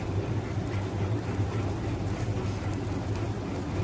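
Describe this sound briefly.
Bun halves warming in a thin film of oil on a flat iron tawa, with a faint sizzle over a steady low hum.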